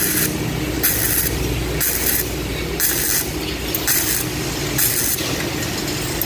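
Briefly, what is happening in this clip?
Gasless flux-core MIG welding arc from a ProTech MIG 250i welder, crackling steadily as it lays a bead on thin steel box section.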